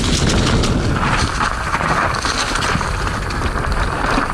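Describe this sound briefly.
Electric mountain bike rolling down a leaf-covered dirt trail: a steady low rumble of wind and tyre on the mount-camera microphone, with constant clicks and rattles from the bike over bumps.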